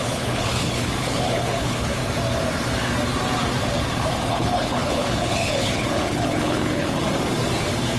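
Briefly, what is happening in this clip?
Steady low background hum, with faint wavering higher sounds drifting in and out.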